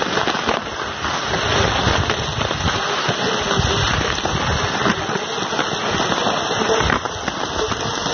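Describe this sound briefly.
Steady crackling hiss of cross-country skis gliding over packed snow, with the malamutes' paws crunching in the snow alongside.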